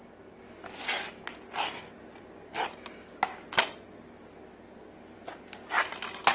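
Plastic DVD case being handled on a tile floor: scattered short taps, clicks and scrapes as it is flipped over and pressed by hand, with a lull in the middle.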